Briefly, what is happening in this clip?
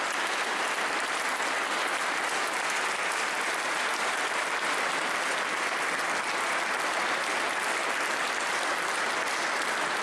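Audience applauding.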